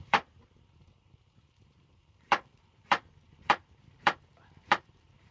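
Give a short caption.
Kitchen knife slicing through onto a wooden cutting board: eight sharp knocks, one on its own.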